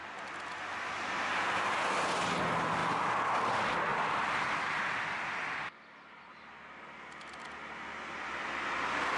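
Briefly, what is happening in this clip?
Rally cars driving past on a paved road one after another, about five passes, each engine swelling as the car approaches and fading as it goes away.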